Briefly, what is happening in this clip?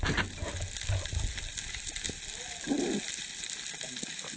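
Underwater ambience picked up by a camera under the sea.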